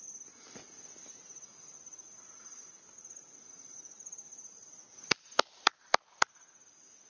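Insects trilling in a steady, high, pulsing chorus. About two-thirds of the way in, a run of sharp clicks cuts in, six in about a second and then two more, after which the insect sound drops away and slowly comes back.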